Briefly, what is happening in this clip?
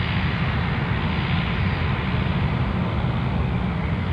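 Turboprop engines of a De Havilland Canada Dash 8-400 running at taxi power as it lines up on the runway.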